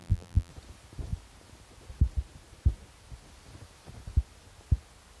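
Soft, irregular low thumps, about a dozen, coming thick at first and then further apart: handling noise from a handheld phone's microphone.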